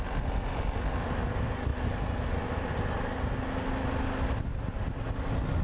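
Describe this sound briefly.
Yamaha XT 660Z Ténéré's single-cylinder engine running steadily while the motorcycle is ridden, mixed with a steady wind noise over the microphone.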